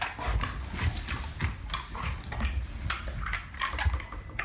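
A dog's claws clicking and paws thumping on a hard floor as it prances and turns about, a quick, irregular run of clicks.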